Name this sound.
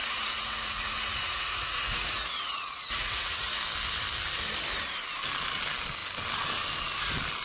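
sanding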